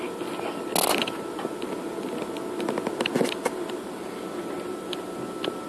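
Kitchen bowl-and-pan handling: a sharp clatter about half a second in, then light scrapes and clicks as banana bread batter is tipped from a mixing bowl into a loaf pan.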